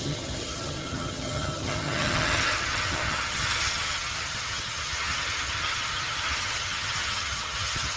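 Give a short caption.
Union Pacific Big Boy 4014, a 4-8-8-4 articulated steam locomotive, rolling slowly with a low rumble.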